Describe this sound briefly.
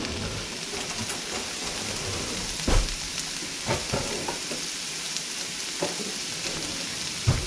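Diced onion, red bell pepper and celery sizzling steadily in hot oil in a wok, a sofrito being sautéed. A few light knocks and clinks of utensils come through the sizzle.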